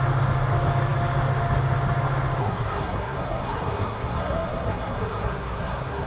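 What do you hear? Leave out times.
Loaded coal train hauled by two diesel-electric locomotives.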